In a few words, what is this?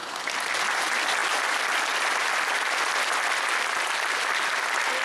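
crowd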